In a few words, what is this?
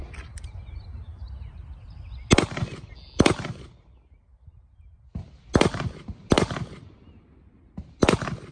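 handgun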